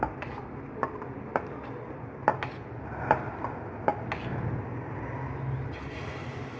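A series of sharp clicks and knocks, about ten over the first four and a half seconds. About six seconds in, a steady hiss starts as besan batter is poured onto a hot ghee-greased pan and begins to sizzle.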